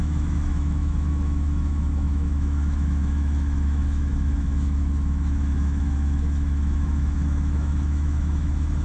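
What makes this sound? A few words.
truck engine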